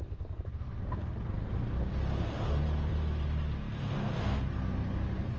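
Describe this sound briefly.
Can-Am Defender HD7 side-by-side's engine running under load while it pushes a steel snow plow blade through snow, its note rising and falling. A few sharp knocks and scrapes come from the blade.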